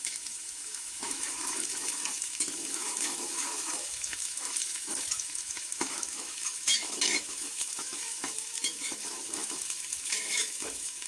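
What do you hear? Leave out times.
Sliced onions sizzling as they fry and brown in hot ghee in a steel pot, with a metal slotted spoon clinking and scraping against the pot as they are stirred.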